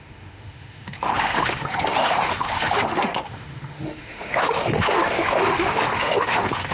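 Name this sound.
water splashing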